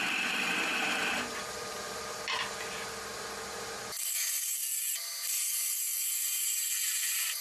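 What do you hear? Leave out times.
Lathe gouge cutting into a spinning wooden blank: a steady scraping hiss of the cut as shavings come off.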